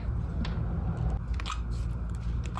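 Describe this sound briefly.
Plastic tint brush scraping and clicking against a plastic mixing bowl while stirring hair dye cream and developer together.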